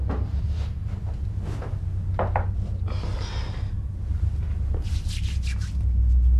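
Cloth rustling and rubbing with a few soft knocks, as a woman in a long robe and head covering moves and sits down on a bed, over a low steady hum.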